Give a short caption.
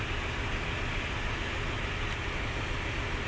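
Steady machinery drone with a hiss over it, the constant background noise inside a ship.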